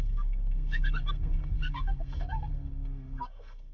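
A dog whining in short, high-pitched whimpers inside a moving car, over the cabin's loud low road rumble and a steady hum. The rumble drops away near the end.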